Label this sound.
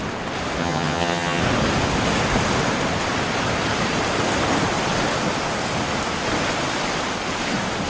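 wind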